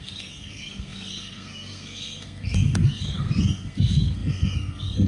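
Wild birds chirping and calling in short repeated notes. From about two and a half seconds in, loud irregular low thumps and rumbles come over the top.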